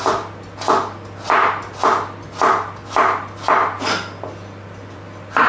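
Kitchen knife slicing a carrot into rounds on a wooden chopping board, each cut ending in a sharp knock on the board about twice a second. There is a pause of about a second before the cutting picks up again near the end.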